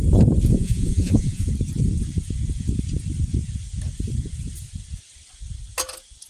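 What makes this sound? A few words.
glassware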